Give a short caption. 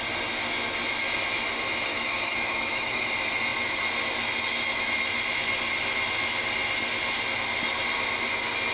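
Small brass model steam engine running on compressed air from an aquarium air pump, giving a steady airy hiss and whir with no distinct strokes.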